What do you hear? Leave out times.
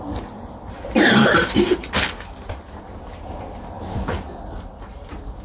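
Newspaper rustling and crinkling in short strokes under rubber-gloved hands.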